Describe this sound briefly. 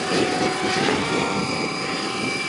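Electric RC scale Hughes MD500 model helicopter in flight: a steady whine from its electric drive over the churn of its spinning rotor blades.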